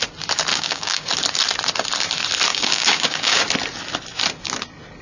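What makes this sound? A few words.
card pack wrapper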